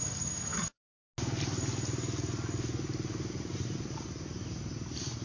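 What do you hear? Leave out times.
Insects giving a steady high drone over a low, engine-like hum.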